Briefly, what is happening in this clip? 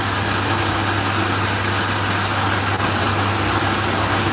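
Hotpoint NSWR843C washing machine's drain pump running with a steady low hum while the drum stands still, pumping water out of the tub.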